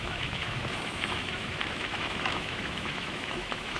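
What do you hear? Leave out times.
Mountain bike tyres rolling over a gravel road: a steady crunching hiss with scattered sharp clicks and knocks from stones and the bike.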